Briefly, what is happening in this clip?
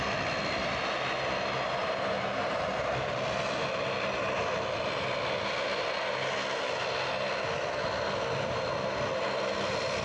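The twin General Electric GE90-115B turbofans of a Boeing 777-300ER running as the airliner taxis and lines up on the runway: a steady jet noise.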